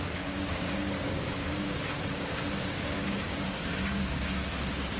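Johnston ES351 mechanical street sweeper at work, its engine running while the gutter brooms sweep up rocks. A steady hiss runs under a low hum that pulses about twice a second.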